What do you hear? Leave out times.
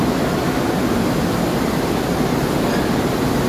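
Loud, steady rush of churning seawater surging through a ship's flooded well deck as an amphibious assault vehicle drives out into the sea.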